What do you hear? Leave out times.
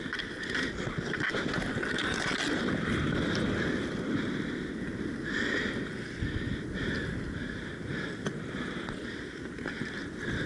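Inline skate wheels rolling and scraping on the rink surface during a roller hockey game.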